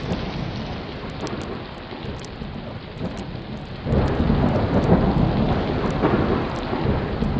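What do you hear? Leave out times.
Steady heavy rain with rolls of thunder that swell and fade several times.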